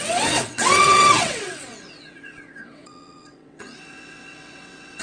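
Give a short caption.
Brushless drone motor driven by a Flycolor Raptor BL_S Pro 50A ESC on a thrust stand, revved in quick throttle punches. Its whine rises and falls with each punch.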